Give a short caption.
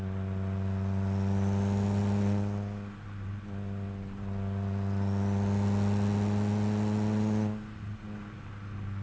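Mitsubishi Colt CZT's 1.5-litre turbocharged four-cylinder engine and exhaust pulling under load.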